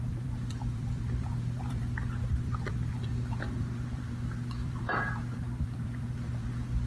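A dog chewing chunks of cooked steak off a plate, with small wet clicks and smacks throughout. There is one sharper clink a little over five seconds in.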